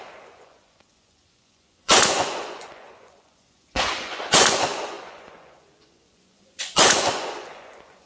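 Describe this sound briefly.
Slow aimed fire from a 9mm pistol.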